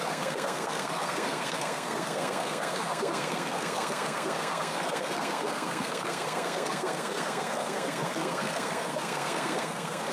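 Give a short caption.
Fast, shallow river water rushing over a riffle: a steady wash of flowing water close by.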